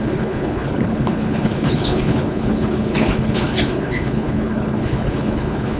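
Diesel engine of an Irisbus Agora Line city bus idling steadily, heard from inside the passenger cabin. A sharp knock comes just after the start, and a few short clicks come about three and a half seconds in.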